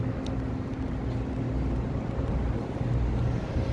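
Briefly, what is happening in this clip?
Steady low rumble with a faint hum from a cargo ship's deck machinery, with wind buffeting the microphone.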